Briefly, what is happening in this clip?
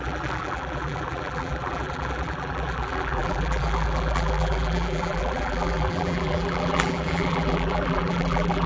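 Diesel engine of a loader running steadily.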